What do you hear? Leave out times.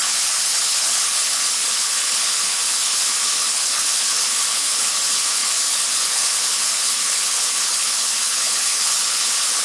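Atlas Copco ZR 110 FF water-cooled, two-stage oil-free screw compressor running: a steady hiss with a few faint steady tones beneath it.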